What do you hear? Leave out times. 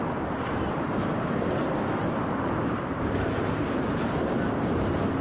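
Double-stack intermodal well cars of a long freight train rolling past close by: a steady, loud rumble of steel wheels on the rails, with clickety-clack as the wheels cross rail joints.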